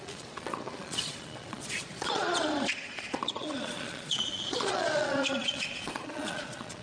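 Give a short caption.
Tennis rallies: sharp clicks of racket strikes and ball bounces.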